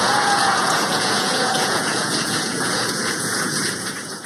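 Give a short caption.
Crowd applauding and cheering.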